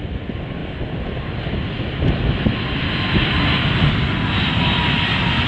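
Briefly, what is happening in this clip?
DB Class 146 electric locomotive hauling double-deck coaches, approaching and passing: a rush and rumble of wheels on rail that grows steadily louder.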